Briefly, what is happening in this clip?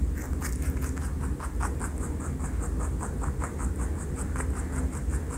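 Baby rabbit chewing a mouthful of chopped vegetable salad.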